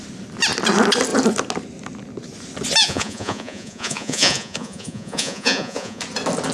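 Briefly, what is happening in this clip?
Teacup Yorkshire terrier puppy yapping in short, irregular bursts during play.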